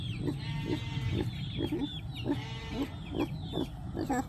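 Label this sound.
pig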